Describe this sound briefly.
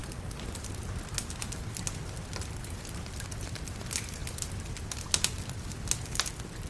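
Rain and a crackling fireplace: a steady hiss of rain over a low rumble.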